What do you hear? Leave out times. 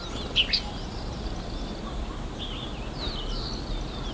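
Outdoor birdsong with several birds chirping and calling.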